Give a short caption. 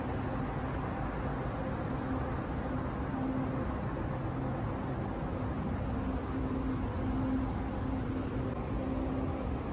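Steady hum and hiss of an underground metro platform.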